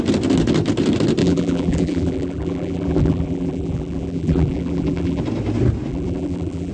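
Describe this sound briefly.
Sonny's tunnel car wash equipment working over the car, heard from inside the cabin: a steady rumble and wash of spraying water and cloth washers.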